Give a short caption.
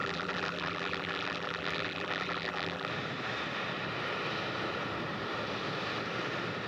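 Boeing 777 jet engines running at taxi power as the airliner rolls along the taxiway: a steady jet noise with several high whining tones held over it.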